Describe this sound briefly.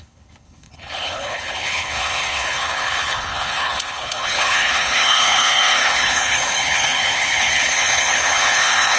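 Electric heat gun switched on, its fan motor whining up to speed.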